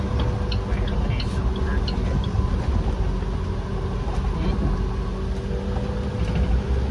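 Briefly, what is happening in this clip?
Engine and road noise of a vehicle driving slowly, heard from inside the cab: a steady low rumble with a few held engine tones.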